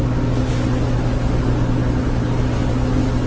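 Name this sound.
budgerigar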